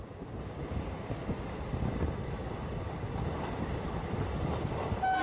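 DEMU (diesel-electric multiple unit) train running along the track with a steady low rumble; near the end its horn sounds one blast of about a second.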